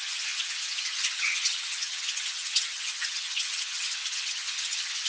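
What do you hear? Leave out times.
Steady rain falling on a small garden pond and its stone surround: an even, high hiss of drops, sprinkled with sharper individual splashes.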